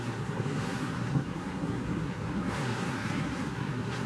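Steady rushing background noise, with one short, sharp sound about one and a half seconds in.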